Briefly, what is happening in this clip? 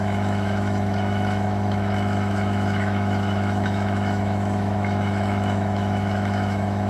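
Electric vacuum pump running with a steady, even hum, drawing down the pressure in a vacuum chamber.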